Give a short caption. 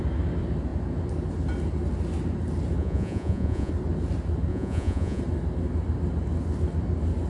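A spatula stirring thick oat cookie dough in a glass mixing bowl, with soft scrapes and a few light clicks against the glass, over a steady low hum.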